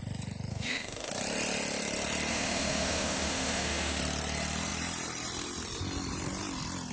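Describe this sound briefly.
GY6 single-cylinder four-stroke engine of a go-kart buggy running steadily.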